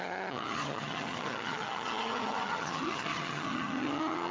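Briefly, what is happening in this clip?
Drift cars' engines revving hard and falling back again and again as they slide through corners, over the hiss and squeal of tyres spinning and skidding.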